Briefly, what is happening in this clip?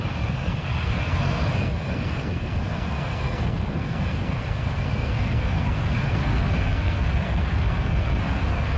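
Airliner engines running loudly as an aircraft passes.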